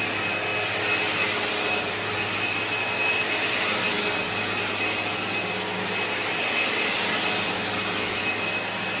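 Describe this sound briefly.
Sebo X4 upright vacuum cleaner running steadily while being pushed over carpet: a constant motor hum with a thin high whine on top.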